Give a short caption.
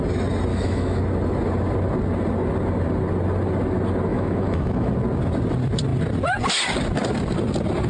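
Steady road and engine noise from a moving car, heard inside the cabin through a dashcam microphone.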